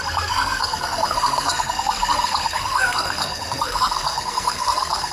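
Toy kitchen set making a steady, rapid bubbling water sound, many short pulses a second at an even level.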